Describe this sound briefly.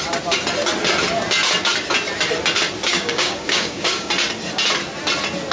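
Metal spatula scraping and tossing mee goreng (fried noodles) in a sizzling wok.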